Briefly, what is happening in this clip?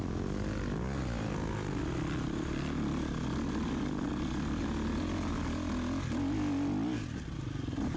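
Dirt bike engine revving up and down under throttle on a steep off-road climb, picked up loud and close by the rider's camera.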